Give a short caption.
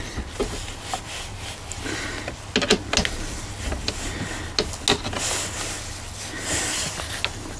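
Irregular small clicks and light metallic rattles of hand tools and screws being worked on a motorcycle's front fairing and radiator panels.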